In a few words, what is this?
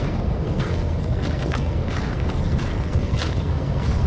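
footsteps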